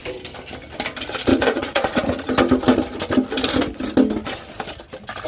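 Small fish thrashing in a basin of shallow water: a rapid, irregular patter of slaps and splashes.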